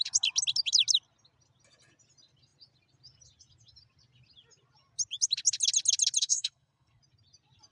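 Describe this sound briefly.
Caged finches, a European goldfinch and a canary, singing in short bursts of fast, high trilling.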